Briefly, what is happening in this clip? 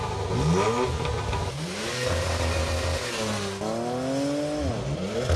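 Porsche Macan GTS's twin-turbo V6 revving.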